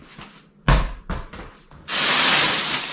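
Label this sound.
plastic bag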